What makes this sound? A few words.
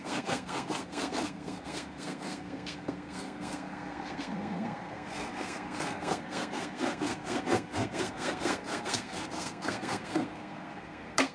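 hacksaw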